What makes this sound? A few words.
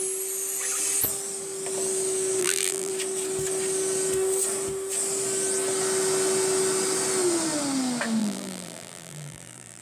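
vacuum cleaner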